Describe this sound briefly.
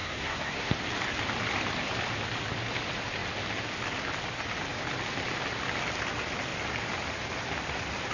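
Steady rain falling on lawns, trees and pavement, a continuous even hiss with a few louder drop taps close by.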